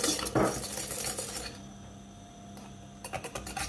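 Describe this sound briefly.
Hand whisk clinking and scraping in a stainless steel mixing bowl as flour is worked into whisked egg yolks and sugar.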